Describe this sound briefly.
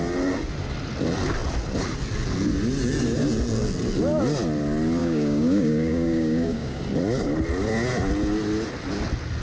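Yamaha YZ250 two-stroke single-cylinder dirt bike engine, ridden hard, its revs rising and falling over and over as the rider throttles up and backs off.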